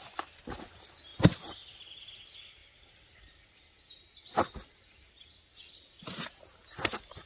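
A few scattered faint knocks and clicks, the loudest about a second in, over a quiet outdoor background.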